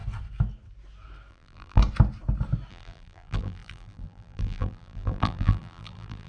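Garfish fillets being handled and cut into sections with a kitchen knife on a glass chopping board: irregular knocks and taps of the blade and hands on the glass.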